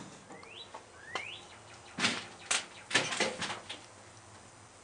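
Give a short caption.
Wooden shed door opened by its handle: a click.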